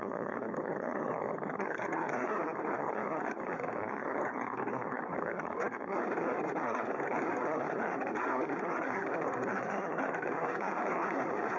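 Strong wind blowing over the microphone: a steady, rushing noise with a brief dip about six seconds in.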